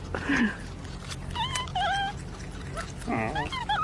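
An animal giving several short, high calls with a wavering pitch, a few in quick succession and more near the end.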